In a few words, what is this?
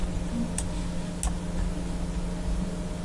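computer mouse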